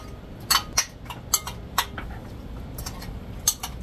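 Metal spoon clinking against a ceramic plate and bowl while food is served: about half a dozen sharp, irregular clinks.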